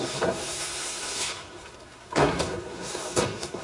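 A foam poly panel being slid into the plastic rails of a vertical ICF wall form: a rubbing scrape, then a sharp knock about two and a half seconds in and a lighter knock about a second later.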